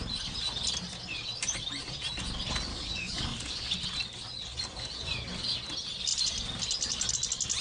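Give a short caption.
A mixed flock of caged finches, Gouldian finches among them, chirping and twittering constantly, with flutters of wings as birds fly between perches and a few light knocks.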